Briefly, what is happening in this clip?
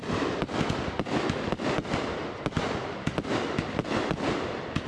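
Consumer aerial firework cakes firing a dense, continuous barrage.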